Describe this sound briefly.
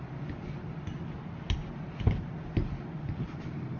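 Scattered clicks and knocks of metal kitchen utensils: a wire egg slicer, and a metal masher working chopped boiled egg in a glass bowl.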